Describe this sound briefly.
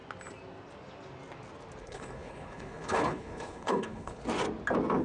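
Rubber window seal being pulled and peeled off the metal frame of a VW T25 van's side window, by hand.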